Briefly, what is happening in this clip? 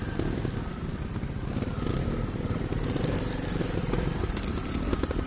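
Trials motorcycle engines running at low speed over rocks, the revs rising and falling in short throttle blips.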